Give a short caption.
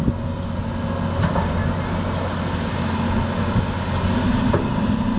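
Diesel engine of a Cat 325 excavator on a Wilco amphibious pontoon undercarriage running steadily as it works, with occasional clunks.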